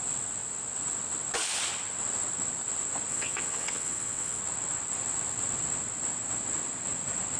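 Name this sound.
air rifle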